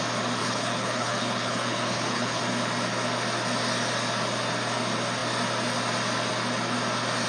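Corded electric hair clippers running with a steady buzz as they are worked over a close-cropped scalp.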